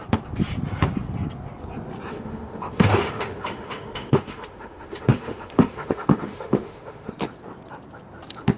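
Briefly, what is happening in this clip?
A basketball bouncing on a concrete driveway, sharp knocks at uneven intervals, with hard breathing between them.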